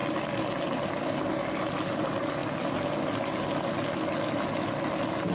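Pan of unripe plantain and vegetables simmering on the stove, a steady bubbling crackle.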